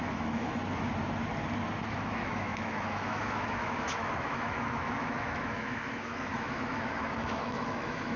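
Steady road traffic noise, with the low, even hum of motor vehicle engines and a couple of faint ticks.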